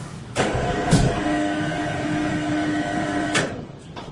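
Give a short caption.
Electric crane hoist motor running in a spell to lower a heavy wood slab on a wire-rope sling. It gives a steady hum that starts and stops with clicks.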